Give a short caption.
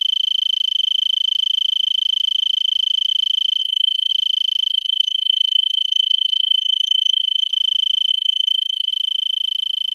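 Tree cricket stridulating.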